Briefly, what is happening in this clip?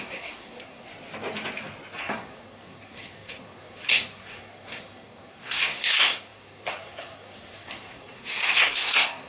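Handling noise from an access point's mounting plate being held and shifted against a plasterboard ceiling: scattered short scrapes and clicks, about half a dozen.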